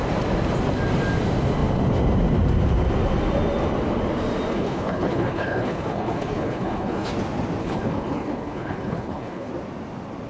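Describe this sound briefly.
Subway train moving off along the platform.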